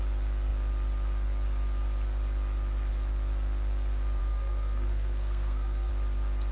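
Steady low electrical hum with a buzz of overtones above it and faint hiss, unchanging.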